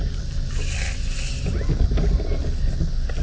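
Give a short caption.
Wind buffeting the microphone in a steady low rumble.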